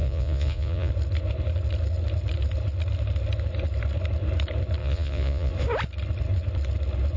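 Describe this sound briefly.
Steady low rumble of wind buffeting and road noise picked up by a handlebar-mounted GoPro while cycling at speed.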